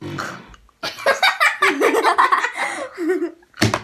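Girls laughing and giggling, the laughter wavering in pitch, with a short sharp burst near the end.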